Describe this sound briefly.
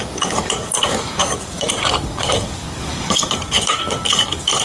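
Metal clicking and grating as the clamp screw of an old hand-cranked corn grinder is turned out to take the grinder off the table.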